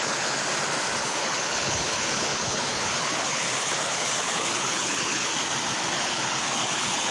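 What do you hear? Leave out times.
Water gushing and churning out of a sluice gate into shallow water: a steady rushing noise that runs on without a break.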